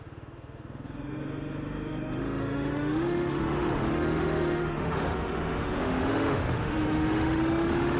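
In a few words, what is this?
wind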